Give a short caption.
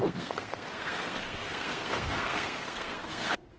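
Nylon sleeping bag and clothing rustling and sliding as a person shifts and pulls the bag up around himself inside a tent, with several sharp zipper-like rasps.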